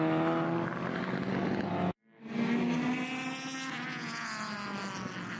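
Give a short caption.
Several circuit cars lapping a track, their engines revving up and down through the gears as they take the bends, with tyres squealing at times.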